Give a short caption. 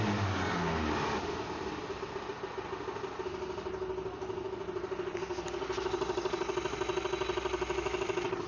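Yamaha Ray ZR scooter's single-cylinder engine, breathing through an open aftermarket pod air filter instead of the stock airbox, which gives it a louder intake sound.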